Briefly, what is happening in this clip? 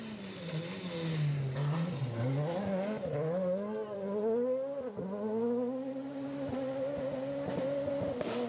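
Rally cars passing at speed on a gravel stage, one after another, among them a Skoda Fabia R5. The engines rise and drop sharply with gear changes and throttle lifts, with gravel spraying from the tyres. The passes are joined by abrupt cuts.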